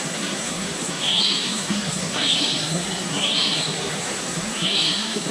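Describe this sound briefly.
Tropical rainforest ambience.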